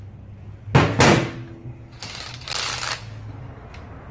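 Two sharp clacks about a fifth of a second apart, the second leaving a brief ringing tone, then about a second of rattling, from hand tools and hardware being handled, over a steady low hum.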